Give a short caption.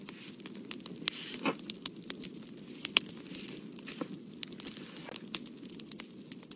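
Paper and photo prints being handled: irregular crinkling, rustling and sharp clicks with no steady rhythm.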